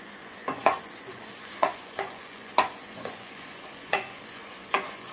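Onions, capsicum and tomato frying in oil in a kadai with a steady sizzle, while a wooden spoon stirs them. From about half a second in, the spoon knocks against the pan roughly once a second, sometimes twice in quick succession.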